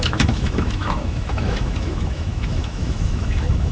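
Low, uneven rumble of wind on the microphone aboard a small fishing boat on choppy open water, with a few faint clicks near the start.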